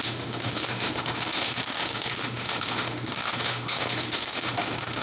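Butter and olive oil sizzling in a frying pan on medium-high heat, a steady dense crackle of small pops.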